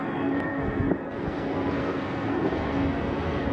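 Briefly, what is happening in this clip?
Pratt & Whitney PW4158 turbofans of an Airbus A300B4-622R freighter running at low taxi power as it rolls slowly on the runway: a steady hum with a thin high whine over even rushing jet noise.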